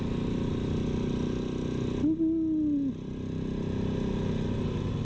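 Motorcycle engine running steadily under way on a winding road, with wind noise. About halfway through, a short steady tone sounds for about a second.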